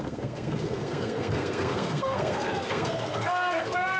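Amusement park ride running, a steady noise, with brief vocal sounds over it in the second half.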